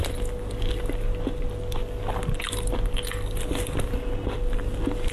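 Close-up eating sounds of a person biting and chewing a Northeastern Chinese blood sausage (dongbei xuechang), many short irregular mouth clicks, over a faint steady hum.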